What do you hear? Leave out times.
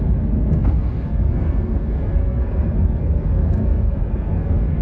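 Steady low rumble of wind on the microphone of a camera riding on a moving bicycle, with road noise underneath.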